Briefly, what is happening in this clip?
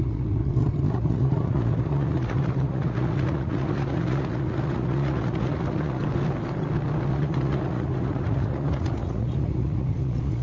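Royal Enfield Classic 350's single-cylinder engine running steadily at highway cruising speed, heard from the rider's seat with wind noise on the microphone.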